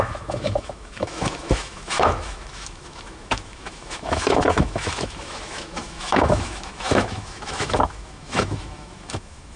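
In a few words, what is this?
wood knocks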